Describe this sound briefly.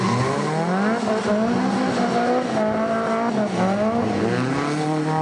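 Drift cars' engines revving up and down again and again, with tyres screeching as the cars slide sideways through the turns.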